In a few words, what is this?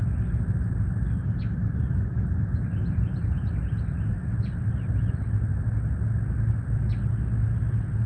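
birds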